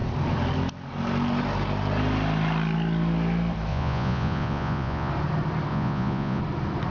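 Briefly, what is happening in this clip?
Car engine and road noise heard from inside the cabin while driving.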